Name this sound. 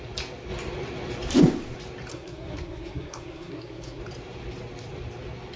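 thump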